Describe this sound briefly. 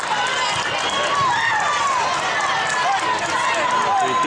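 Live sound of an indoor volleyball match: the ball being struck and bouncing, with many players and spectators calling out and chattering throughout.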